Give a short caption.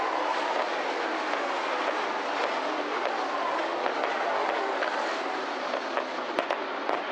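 Fireworks going off.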